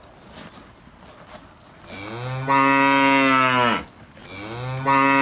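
Cow mooing: two long, low moos a little under a second apart, the first beginning about two seconds in, each held steady and dropping in pitch as it ends.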